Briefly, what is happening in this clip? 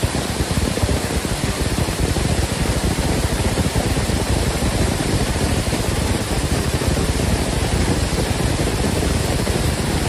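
A steady hum with a high whine.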